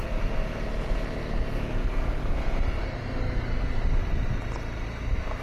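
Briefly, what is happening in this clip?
Honda CRF250 Rally's single-cylinder engine running at low road speed on a gravel road, buried under a heavy, gusting rumble of wind on the microphone.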